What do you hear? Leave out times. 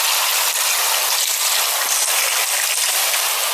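Steady hiss and fine patter of freezing rain falling on water and dry grass.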